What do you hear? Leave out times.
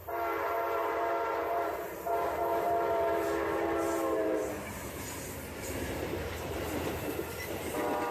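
An Amtrak passenger train approaches sounding its diesel locomotive's horn in several long blasts that grow louder as it nears, the last dipping in pitch as the engine goes by. After the horn stops.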